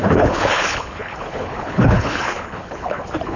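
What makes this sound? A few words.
waves on hull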